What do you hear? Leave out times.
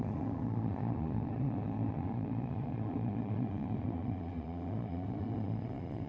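SMRT C151 metro train running, heard inside the passenger car: a steady low rumble of wheels on the track.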